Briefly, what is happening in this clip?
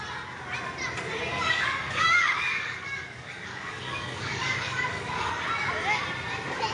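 Many elementary-school children playing, their voices a continuous babble of calls and shouts.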